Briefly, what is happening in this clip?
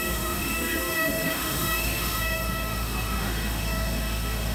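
Loud, steady engine noise on an airport apron: a heavy low rumble with several steady high whining tones over it, unchanging throughout.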